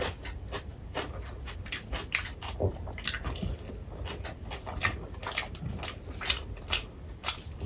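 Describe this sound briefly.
Fingers kneading and squeezing rice and curry on a plate: a dense run of small wet, sticky clicks and squelches.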